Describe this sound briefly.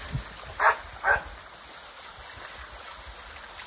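A dog barking: four short barks in two pairs, over a low steady rumble.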